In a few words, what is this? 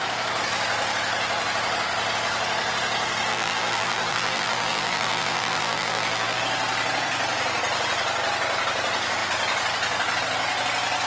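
motorcycle engine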